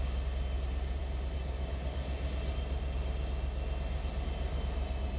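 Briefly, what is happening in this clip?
Union Pacific diesel locomotives running as they roll past at slow speed, a steady low engine drone with the rumble of the train.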